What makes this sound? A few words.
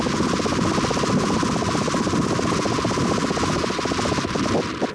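wind noise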